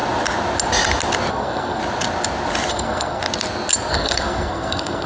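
Small, irregular metallic clicks and ticks as a stainless steel screw-on caseback is fitted and turned by hand on a Casio Edifice watch case. The two loudest come close together a little past halfway. A faint steady hiss runs underneath.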